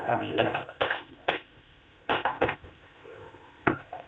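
Wooden spatula stirring thick, reducing milk in a metal pan: faint, irregular scrapes and soft knocks of the spatula against the pan.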